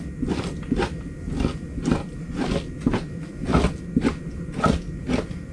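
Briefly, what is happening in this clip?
Two-handled fleshing knife, not very sharp, scraping fat and membrane off a beaver pelt stretched over a fleshing beam.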